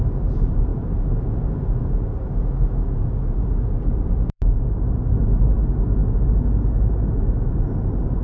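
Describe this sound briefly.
Steady low rumble of road and engine noise heard from inside a moving car's cabin.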